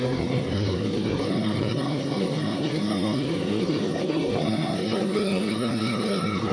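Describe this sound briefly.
KiHa 120 diesel railcar's Komatsu engine accelerating under power.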